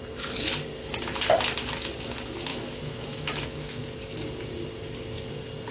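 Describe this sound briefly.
Hot oil sizzling in a pan of curry leaves and seeds as dried red chillies are dropped in, with several clinks and knocks of utensils against the pan over a steady hum.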